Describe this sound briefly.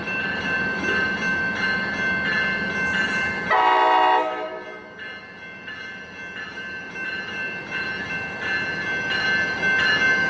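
Horn of an approaching Capitol Corridor passenger train, sounded from its leading cab car.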